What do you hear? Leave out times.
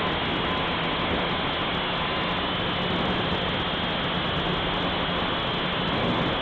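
Blade 180 quadcopter's motors and propellers running steadily, heard close up from on board, with a dense rush of wind on the microphone.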